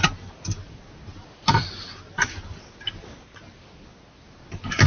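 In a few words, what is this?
drive tray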